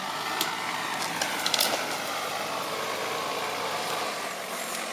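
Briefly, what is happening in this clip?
Nissan Patrol 3.3 turbo-diesel straight-six engine pulling the 4x4 up a steep, rutted mud track.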